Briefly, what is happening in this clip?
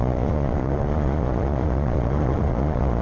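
Steady drone of a Piper Arrow's piston engine and propeller, running at an unchanging power setting.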